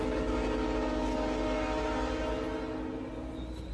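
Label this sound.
train horn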